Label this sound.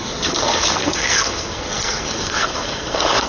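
fishing lure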